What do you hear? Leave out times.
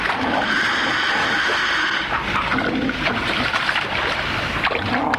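Dingoes snarling and growling in short bursts as they lunge at a lace monitor, with splashing in shallow water.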